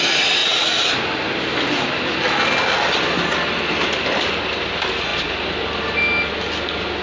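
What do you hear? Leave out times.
Volvo single-deck bus standing at a stop with its doors open.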